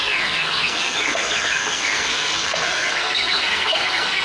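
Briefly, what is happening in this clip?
A chorus of several birds calling over one another.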